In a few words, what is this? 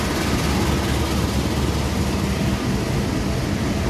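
train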